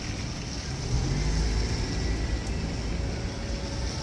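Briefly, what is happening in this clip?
Street traffic noise, a steady hiss over a low rumble.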